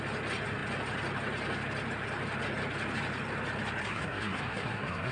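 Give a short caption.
Tractor engine running a Redlands straw baler through its PTO shaft, the baler's pickup turning over straw.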